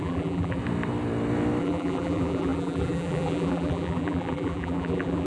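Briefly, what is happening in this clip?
Sport motorcycle engine under hard acceleration.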